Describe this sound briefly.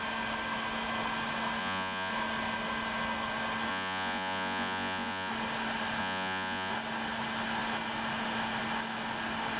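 Electric heat gun running steadily, its fan blowing hard with a steady low hum and a higher whine, while it shrinks adhesive-lined heat-shrink tubing over a wire splice.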